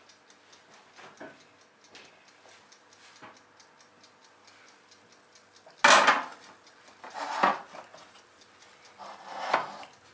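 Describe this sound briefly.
Heavy enamelled cast-iron pot clanking as it is handled and set down on a metal baking tray.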